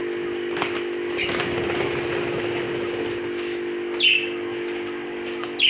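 Young budgerigars giving two short, sharp chirps, one about four seconds in and one near the end, with a few soft clicks from pecking at greens in the first second and a half. A steady low hum runs underneath.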